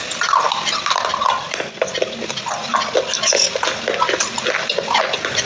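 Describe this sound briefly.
Wet clay paste, made from soaked crushed clay pots, being stirred and squished by hand in a glass bowl close to the microphone: a continuous, irregular run of wet squelches and small clicks.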